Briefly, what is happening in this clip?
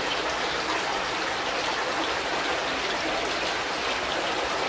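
Steady splashing of running water, with faint scattered droplet ticks.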